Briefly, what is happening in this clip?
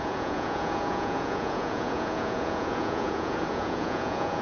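Automatic facial tissue production line machinery running steadily: a loud, even mechanical noise with a few faint steady tones in it.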